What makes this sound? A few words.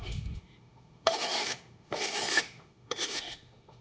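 knife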